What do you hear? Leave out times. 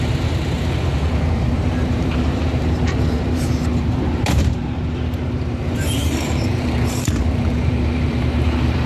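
Fire truck's diesel engine idling steadily, a low even hum. A few short sharp knocks stand out over it.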